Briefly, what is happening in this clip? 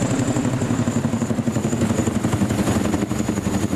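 CH-47 Chinook tandem-rotor helicopter flying low overhead, its two rotors making a fast, steady chopping beat with a steady high whine above it.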